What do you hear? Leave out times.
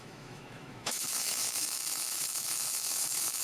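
Wire-feed (MIG) welder arc crackling steadily while a weld bead is laid on the steady rest's wheel-arm support.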